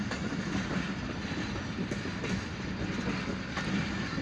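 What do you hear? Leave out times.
Sukkur Express passenger coaches rolling past close by, a steady rumble with the clickety-clack of wheels over the rail joints.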